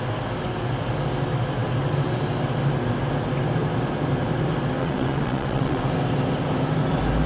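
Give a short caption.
Class 185 diesel multiple unit's Cummins diesel engine running steadily while standing at the platform.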